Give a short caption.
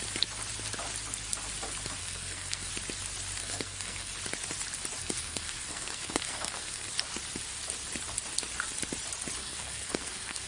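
Steady rain, with many separate drops heard as small sharp ticks and a few louder single hits.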